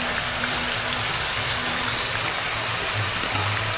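Marinated, flour-coated chicken pieces deep-frying in hot oil: a steady sizzle with a few faint crackles.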